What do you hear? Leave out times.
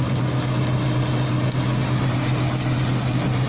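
Combine harvester fitted with a straw-collecting system, running steadily as it cuts standing wheat: a constant engine hum with the even clatter and rush of the working machinery.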